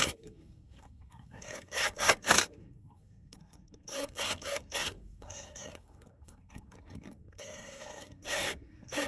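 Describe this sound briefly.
A hand tool tightening the stainless band clamps of a shielded rubber coupling on 4-inch sewer pipe, heard as short bursts of scraping, ratchet-like clicks with pauses between.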